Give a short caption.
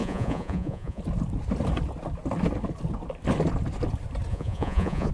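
Wind buffeting the microphone on an open boat deck: a steady low rumble, broken by irregular knocks and gusts.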